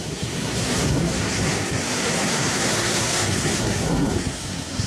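Strong gusty wind rushing through a large tree's branches and leaves, swelling about a second in and easing near the end, with wind buffeting the phone's microphone in a steady low rumble.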